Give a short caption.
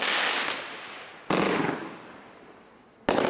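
500-gram multi-shot firework cake (Flashing Fireworks Anaconda) firing its shots one after another.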